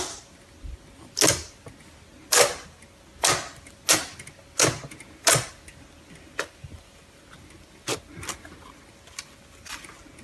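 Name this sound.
slime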